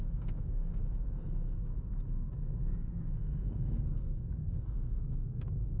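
In-cabin engine and road noise of a 2013 Ford Fiesta with a 1.0 EcoBoost three-cylinder engine, driving along at a steady pace: an even low rumble.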